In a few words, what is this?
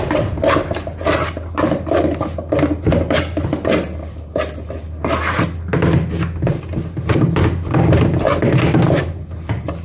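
knocking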